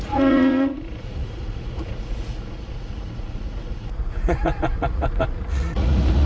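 A short two-tone vehicle horn toot about half a second in, the loudest sound. Under it runs the steady low drone of a Daihatsu Hijet mini truck's 660cc three-cylinder engine and road noise, heard from inside its cab. About four and a half seconds in comes a quick run of sharp clacks.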